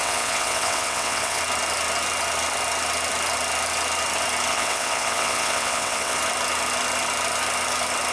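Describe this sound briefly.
16mm film projector running with a steady mechanical whirr and rattle, with a constant hum and hiss, unchanged throughout.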